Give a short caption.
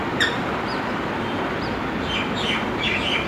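White-breasted waterhen chicks peeping.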